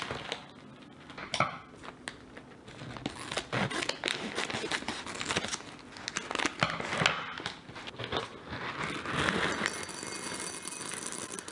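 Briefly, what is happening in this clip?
A plastic pack of dry tapioca pearls is torn open and handled, crinkling and clicking.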